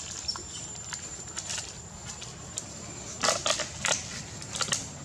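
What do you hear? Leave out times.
Irregular crunching and crackling of dry leaves and litter as macaques move about on the ground.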